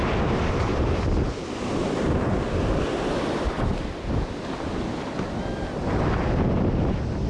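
Surf washing onto the beach, with wind buffeting the microphone in uneven gusts.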